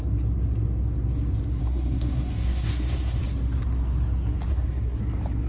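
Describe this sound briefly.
A steady low rumble.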